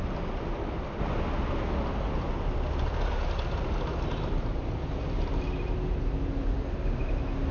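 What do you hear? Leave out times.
Steady city street traffic heard while riding an e-bike among cars: car engines and tyres blended into an even noise with a constant low rumble.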